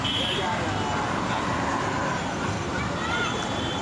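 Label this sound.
street traffic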